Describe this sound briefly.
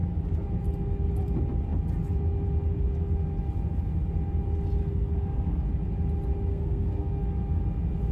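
Cabin noise of an Airbus A319-112 rolling out on the runway after touchdown: a loud, steady rumble of wheels and airflow with a steady whine from its CFM56 engines.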